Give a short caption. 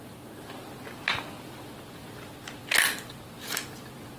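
Sharp metal clicks and clacks of a Del-ton AR-15 being opened up to take the bolt out, the parts knocking together as they are pushed and pulled.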